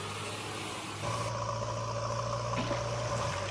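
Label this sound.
truck engine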